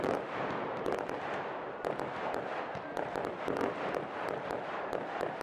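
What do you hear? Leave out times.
Fireworks display.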